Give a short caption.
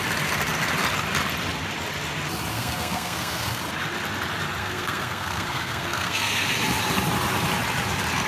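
Vintage Tri-ang R.159 double-ended diesel model locomotive running on the layout, pulling a rake of passenger coaches: the steady whirr of its small electric motor with the wheels rolling on the rails.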